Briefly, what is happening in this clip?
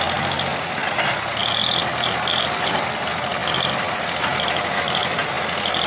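Ford 4000 tractor engine running under load as it pulls a heavily loaded trolley.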